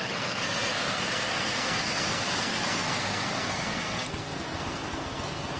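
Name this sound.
siren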